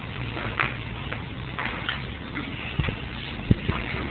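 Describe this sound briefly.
A cat playing with a ribbon on carpet: scattered, irregular light clicks and taps.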